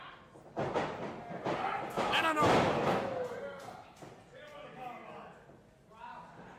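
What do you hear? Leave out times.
Open-hand chops smacking a wrestler's bare chest, a few sharp slaps, with crowd members shouting in reaction in a large hall.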